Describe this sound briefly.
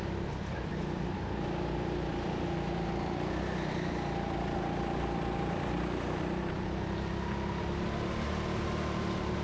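Onboard sound of a go-kart engine running under load as the kart laps an indoor track. Its pitch rises and falls with the throttle through corners and straights, with no break.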